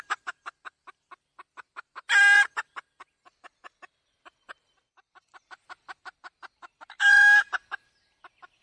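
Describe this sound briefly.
Red junglefowl hen calling.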